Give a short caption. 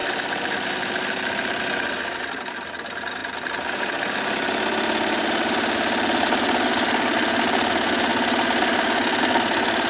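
Electric Singer 99K sewing machine stitching through fabric, its motor and needle mechanism running steadily.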